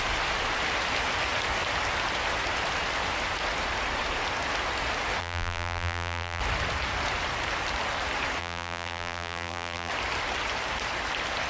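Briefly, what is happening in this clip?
Steady rain falling, an even hiss with scattered drop ticks.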